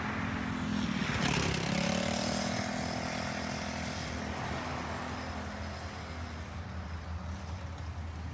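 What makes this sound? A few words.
train horn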